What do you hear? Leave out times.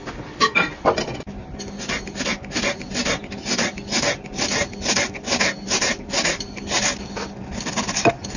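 Kitchen knife chopping vegetables on a bamboo cutting board.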